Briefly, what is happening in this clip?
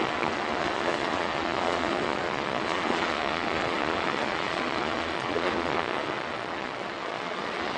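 Steady wash of sea water against the shore mixed with wind noise.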